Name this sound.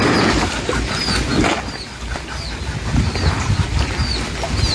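bird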